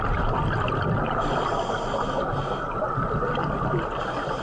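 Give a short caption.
Underwater noise heard through a camera housing.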